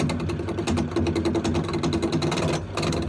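Turning gouge cutting a wooden blank spinning on a Myford wood lathe at low speed, about 600 RPM, while roughing it to shape. The rapid dry chatter of the cut sits over the lathe's steady hum, breaks off briefly about two and a half seconds in, then resumes.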